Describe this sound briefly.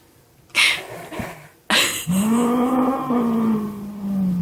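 F4 Savannah cat growling low and hissing in possessive play over a toy mouse.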